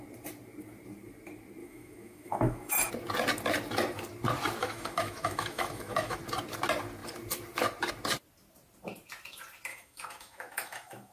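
A wire whisk beating yogurt and grated cucumber in a bowl: a quick, dense run of clinks and scrapes of the wires against the bowl starting about two seconds in, thinning to scattered clinks for the last few seconds.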